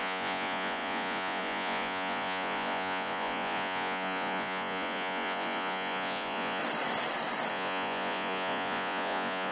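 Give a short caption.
Handheld gas torch flame hissing steadily as it heats a copper pipe joint for soldering.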